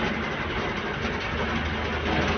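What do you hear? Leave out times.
Truck engine running, heard from inside the cab, with a dense rattle over a low steady drone.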